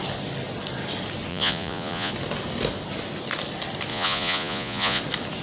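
Crisp crackling and tearing as a fried milkfish is pulled apart by hand, its crusty fried skin and flesh breaking. The crackles come in scattered bursts and are densest about four to five seconds in.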